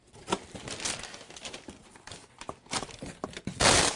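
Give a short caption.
A cardboard box being opened and brown packing paper rustled and crumpled by hand, with scattered knocks and scrapes of the cardboard flaps.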